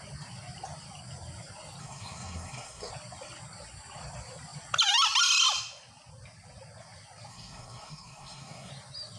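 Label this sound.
junglefowl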